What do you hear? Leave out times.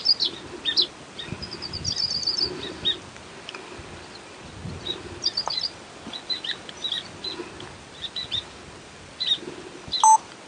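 A colony of baya weavers chattering: many overlapping rapid runs of short, high-pitched chirps and trills. A few sharp clicks come in between.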